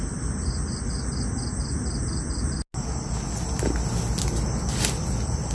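Night insects chirping in a steady pulsing trill, about three to four pulses a second. After a brief dropout about three seconds in, a steadier insect chorus goes on, with a few light snaps and rustles of dry brush underfoot.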